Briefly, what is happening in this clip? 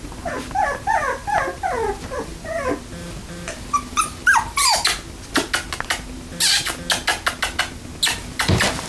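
Five-week-old Havanese puppies whimpering in two runs of short, high calls that bend up and down.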